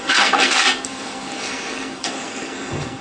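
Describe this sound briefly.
Steel parts of a lathe's compound slide handle and end nut clinking as they are fitted by hand.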